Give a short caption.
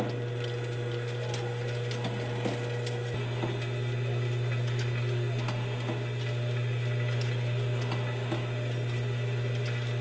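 Cozzoli FSV50 vial filling and stoppering monoblock running: a steady low hum with a continual patter of small mechanical clicks and ticks from the feeding and stoppering mechanisms.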